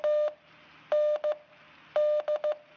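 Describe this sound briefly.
Morse code sent as a single steady mid-pitched beep tone, keyed on and off in short dots and longer dashes with pauses between letters and words.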